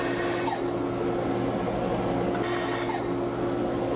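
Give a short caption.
Bandsaw running, its blade cutting through a figured cherry board.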